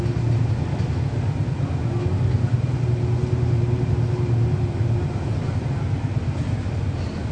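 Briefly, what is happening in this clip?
A 2011 NABI 40-SFW transit bus's Cummins ISL9 diesel engine running under way, heard from aboard the bus.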